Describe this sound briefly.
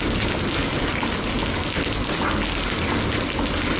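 Steady rain falling, with many small drops pattering and a low rumble of distant thunder underneath.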